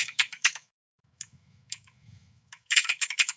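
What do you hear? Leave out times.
Typing on a computer keyboard: five quick runs of keystrokes with short pauses between them.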